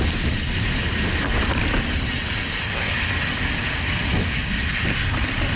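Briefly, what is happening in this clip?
Mountain bike riding along a dirt trail strewn with dry leaves: a steady rumble and rattle from the tyres and bike, with wind buffeting the microphone.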